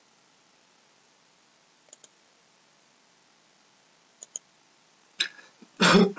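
A couple of faint computer-mouse clicks, then, about six seconds in, a person coughing twice in quick succession, loudly.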